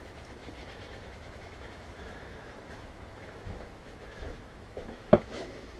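A plastic scoop knocks sharply once against the rim of a plastic bin near the end, over a low, steady background rumble.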